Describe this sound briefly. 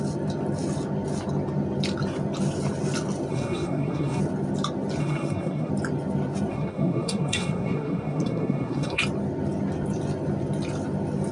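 Close-up eating sounds: chewing and wet mouth smacks as food is eaten by hand, with scattered small clicks over a steady low hum.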